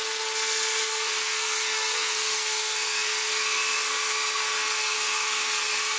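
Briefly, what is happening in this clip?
Parkside PBH 800 A1 800-watt hammer drill running steadily under load while drilling, its motor whine holding one pitch with small steps up and down.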